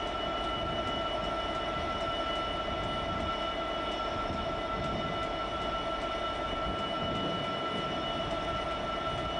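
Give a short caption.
Class 66 diesel-electric locomotive idling, its EMD two-stroke V12 running steadily with a constant high whine over a low rumble.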